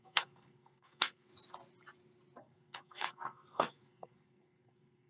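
Paper-and-cover handling noise from a picture book being lowered and its pages leafed through: scattered soft clicks and rustles, a few sharper taps, over a faint steady hum.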